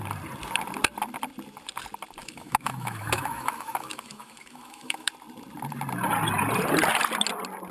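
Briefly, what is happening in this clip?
Scuba diver breathing underwater through a regulator.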